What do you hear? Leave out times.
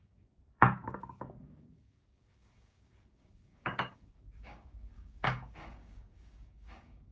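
Serving dishes, a wooden cheese board and ceramic bowls, set down one by one on a marble tabletop.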